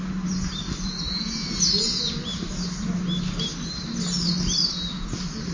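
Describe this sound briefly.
Songbirds chirping.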